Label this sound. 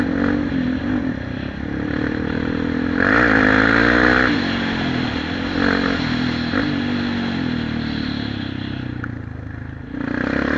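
ATV engine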